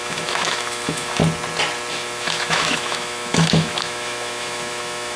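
A pair of sneakers handled and turned on a wooden tabletop: scattered soft taps and bumps, the loudest a couple about three and a half seconds in, over a steady hum.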